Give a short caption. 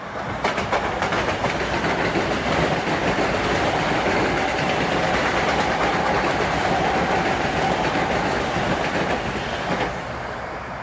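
A Metro-North M8 electric multiple-unit train passing through, its wheels clacking over the rail joints.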